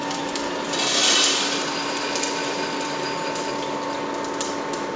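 Freshly roasted coffee beans dropping out of a ROEST sample roaster's drum into its cooling tray: a rattling rush about a second in, then scattered clicks of beans settling. The roaster's motors hum steadily underneath.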